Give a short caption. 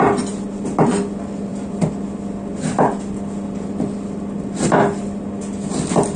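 Kitchen knife chopping pears into chunks on a cutting board.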